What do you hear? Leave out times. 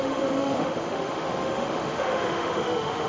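Bullard CNC vertical turning lathe turning its 56-inch four-jaw chuck table, with a steady whine from the spindle drive.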